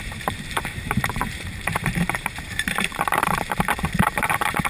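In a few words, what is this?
underwater ambience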